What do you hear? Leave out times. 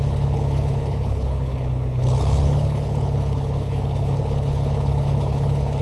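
Wisconsin VG4D air-cooled V4 engine on an old wood chipper running steadily as it warms up after a cold start.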